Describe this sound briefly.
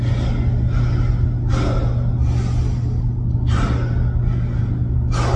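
A man breathing hard, catching his breath after exertion.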